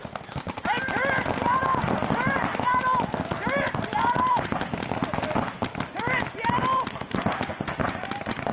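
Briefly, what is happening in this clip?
Paintball markers firing in rapid strings from several players at once, a dense run of quick pops. People shout and call over the firing.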